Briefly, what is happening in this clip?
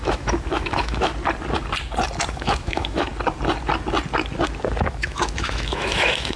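Close-miked biting and chewing of whole shell-on prawns, with continual wet crunching and crackling of shell and flesh.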